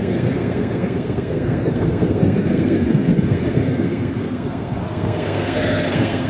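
TerraSur UTS 444 electric multiple unit passing close by: a loud, steady rumble of its wheels running on the rails, starting to fade near the end as the last car goes by.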